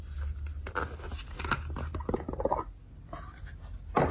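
A cardboard collector's box is handled and opened by hand, with light rustling and scraping of cardboard. Near the end come two sharp, louder scrapes as the clear plastic display case is slid out.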